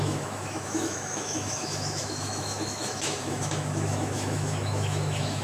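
Chalk writing on a chalkboard: light scratching strokes with a few sharp taps, the loudest near the end, over a low steady hum.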